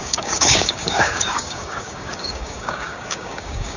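A puppy making a few short cries, about a second in and again near three seconds. A sharp click and a brief noisy rush come before them near the start.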